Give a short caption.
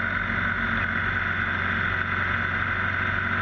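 A Victory Cross Country's V-twin engine running under way, its pitch rising and falling with the throttle through a series of curves, over a steady rush of wind.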